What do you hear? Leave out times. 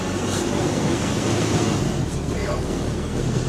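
Interior of a moving bus: the engine running and road noise, steady throughout.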